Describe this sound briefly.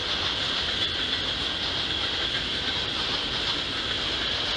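A long freight train's cars rolling past steadily, wheels running on the rails, with an even high-pitched hiss over a low rumble.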